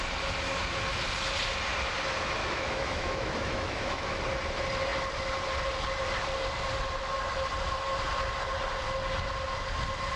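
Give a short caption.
Airbus A400M's four Europrop TP400 turboprop engines running at low taxi power. It is a steady propeller drone with a high whine over a low rumble.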